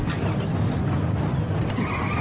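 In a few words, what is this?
car tyres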